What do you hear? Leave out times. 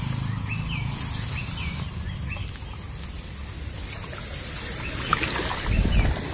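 Outdoor ambience at a pond edge.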